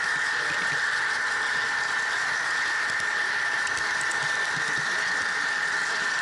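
Model train running along the track, heard from on board: a steady high whine over rattling wheel noise on the rails.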